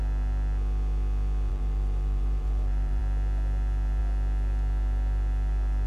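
Steady electrical mains hum, a low buzz with a stack of overtones that holds at one level throughout.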